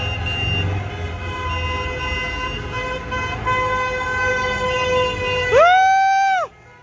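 Car horns honking in celebration from passing traffic: several long, steady horn tones overlapping, over the low rumble of engines. Near the end, one very loud horn blast close by swoops up into a held note and cuts off suddenly.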